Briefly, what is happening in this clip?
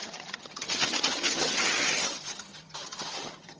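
Plastic bag and foam packing wrap crinkling and rustling as a turntable is pulled out of its packaging.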